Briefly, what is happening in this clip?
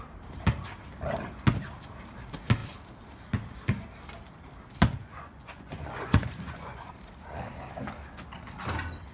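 Dogs playing rough on grass.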